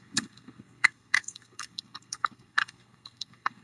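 Young kitten suckling from a feeding bottle's nipple: an irregular run of soft clicks, a dozen or so over a few seconds.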